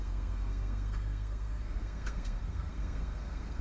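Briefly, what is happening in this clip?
Volvo B9R coach's rear six-cylinder diesel heard from the cab, its note rising and falling a few times as the bus speeds up and slows.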